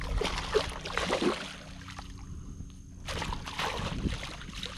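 Water splashing in uneven bursts as a hooked redfish thrashes at the surface beside the boat while it is being landed.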